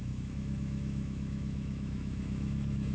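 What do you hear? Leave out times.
Honda K20A inline-four engine idling steadily through its new custom exhaust.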